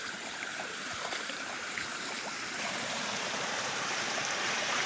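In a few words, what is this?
stream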